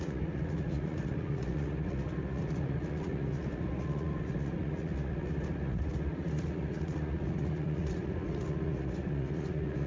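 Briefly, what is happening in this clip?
Steady electrical hum and fan noise from running workshop machines, unchanging throughout.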